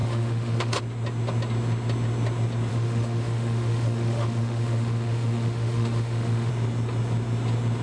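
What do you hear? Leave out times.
Steady, loud low mechanical hum.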